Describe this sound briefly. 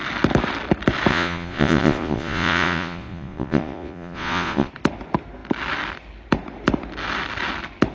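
Fireworks display: a rapid, uneven string of sharp bangs from shells and launches.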